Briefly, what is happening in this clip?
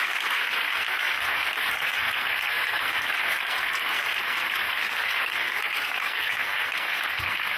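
Circus audience applauding steadily, a dense, even clapping of many hands.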